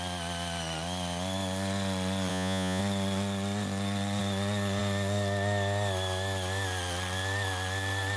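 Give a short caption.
CHING YEE CY80 mini power tiller's small engine running steadily under load as its rotary tines churn weedy soil.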